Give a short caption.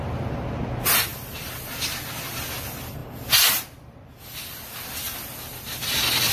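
Compressed air hissing from an air gun in four bursts.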